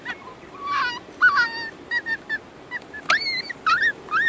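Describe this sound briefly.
Coyote vocals blown on a mouth diaphragm call.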